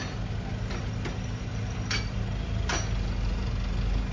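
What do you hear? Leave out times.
Heavy diesel dump-truck engines running steadily.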